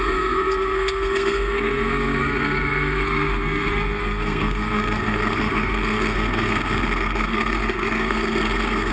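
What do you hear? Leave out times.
Datsun 260Z race car's straight-six engine pulling hard at high revs, heard from inside the cockpit, its pitch climbing slowly as the car accelerates, with steady wind and road noise underneath.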